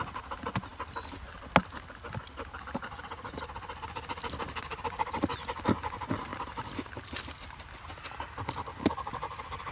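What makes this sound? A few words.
dog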